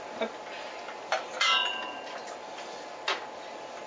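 Handling noises from a presenter working a device at a lectern: a few sharp clicks and taps. About one and a half seconds in, one louder clink rings briefly.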